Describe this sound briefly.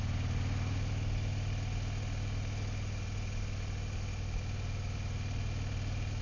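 Touring motorcycle engine running steadily at road speed with a low exhaust note.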